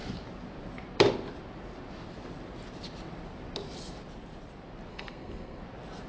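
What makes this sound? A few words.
router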